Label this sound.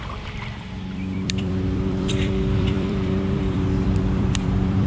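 engine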